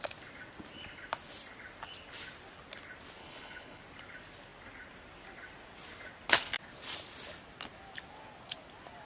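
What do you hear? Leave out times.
Insects buzzing in a steady high drone, with scattered sharp clicks and smacks of fruit being chewed.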